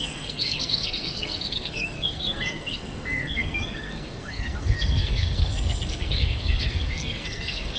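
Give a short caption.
Several songbirds chirping and trilling at once, an outdoor bird chorus, with a faint low rumble now and then.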